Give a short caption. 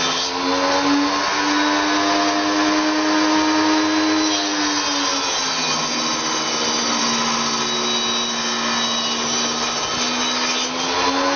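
Schwarzbau TS250A table saw being switched on.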